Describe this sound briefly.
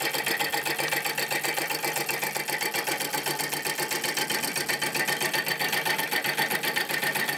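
Homemade solenoid engine running at speed: a truck PTO idle solenoid pulsing its plunger against the crank, switched by a microswitch that the crank counterweight trips, with a flywheel pulley spinning on the shaft. It makes a rapid, even mechanical clatter.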